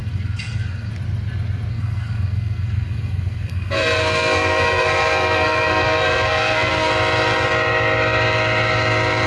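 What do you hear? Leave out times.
BNSF diesel freight locomotive's multi-chime air horn sounding three long blasts, the last the longest. A steady low rumble of the train rolling by runs under the horn.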